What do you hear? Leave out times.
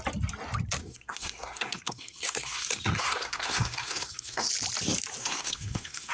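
Sea water trickling, sloshing and splashing in irregular bursts, with scattered knocks, as a fishing net is worked in over the side of a small boat.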